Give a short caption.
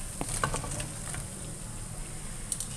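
Vegetable pakoras sizzling in hot oil in a wok.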